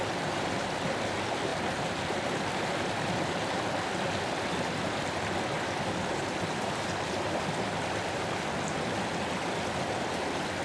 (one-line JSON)
{"title": "Bastendorf, Tandel, Luxemburg - Bastendorf, Am Haff, small stream Lann", "date": "2012-08-07 11:15:00", "description": "Im Dorfzentrum auf einer kleinen Straße, die parallel zur Hauptdurchfahrtstsraße verläuft. Der Klang des kleinen, lebendigen Flusses Lann, der quer durch den Ort fliesst.\nIn the center of the town on a small street, parallel to the main street. The sound of the small, vivid stream Lann that flows through the town. In the background passing by traffic from the main street.", "latitude": "49.89", "longitude": "6.17", "altitude": "222", "timezone": "Europe/Luxembourg"}